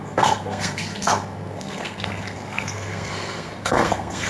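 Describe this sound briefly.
Water poured from a bowl into a glass pickle jar packed with gherkins, filling it to the brim: scattered small splashes and knocks.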